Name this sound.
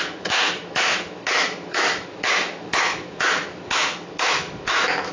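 hammer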